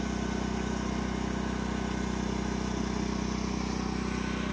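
An engine running steadily at idle, a constant low hum that does not change.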